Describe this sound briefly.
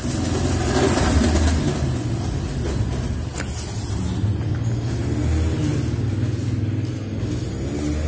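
Low rumble of a motor vehicle engine running.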